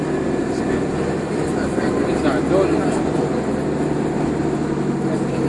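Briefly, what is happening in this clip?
Cabin sound of a 2014 NovaBus LFS articulated hybrid bus (Cummins ISL9 diesel with Allison EP 50 hybrid drive) underway.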